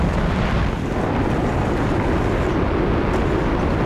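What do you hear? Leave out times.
Loud, steady rushing wind buffeting the microphone at speed.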